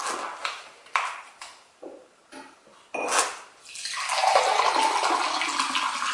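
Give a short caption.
A few knocks and clicks as a glass is handled at the tap of a boxed spring-water cask.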